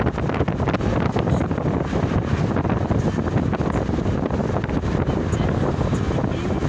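Steady rush of wind buffeting the microphone from a moving vehicle, with the vehicle's road noise underneath.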